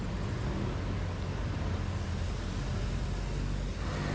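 A motor vehicle engine running steadily amid street traffic noise, with a voice starting near the end.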